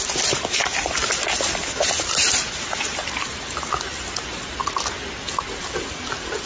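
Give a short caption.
A dog chewing and crunching on a piece of pine.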